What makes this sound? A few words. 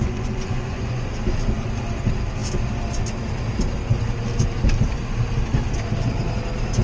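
tractor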